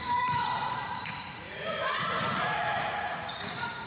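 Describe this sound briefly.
Basketball game sounds in an echoing gymnasium.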